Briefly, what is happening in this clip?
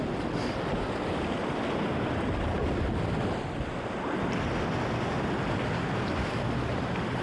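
Whitewater rapids rushing steadily around a kayak, with wind buffeting the action-camera microphone.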